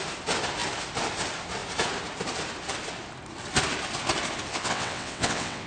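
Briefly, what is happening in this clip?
Plastic bag on a stick rustling and flapping irregularly as it is waved.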